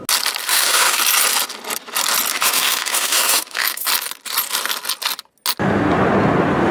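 Rapid, irregular metallic clinking and jingling for about five seconds. It stops abruptly and gives way to a steady traffic rumble.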